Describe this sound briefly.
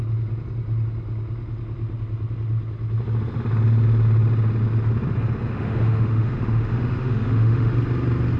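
Motorcycle engine running steadily as a low, even hum with no revving.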